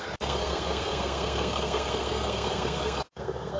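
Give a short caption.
Ambulance engine idling with a steady low hum, with indistinct voices over it; the sound drops out briefly a few times.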